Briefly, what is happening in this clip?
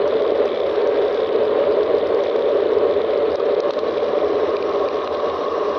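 Steady rushing noise of a bicycle riding along asphalt with wind on the helmet-cam microphone.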